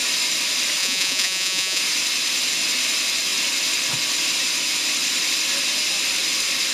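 Sawmill saw running steadily, a constant high hiss with faint steady whining tones.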